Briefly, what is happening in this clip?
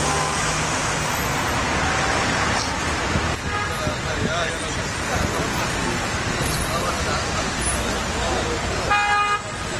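Busy city street noise: traffic running steadily with voices in the background.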